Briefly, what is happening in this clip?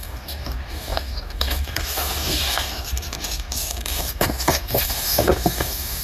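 Pages of a large paperback workbook being turned and pressed flat by hand: scattered paper rustles and soft taps.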